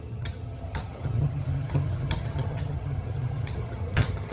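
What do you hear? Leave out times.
Chocolate Labrador puppy's claws and two plastic makeup pencils clicking and tapping irregularly on a hardwood floor as the puppy noses and mouths the pencils, over a low steady hum.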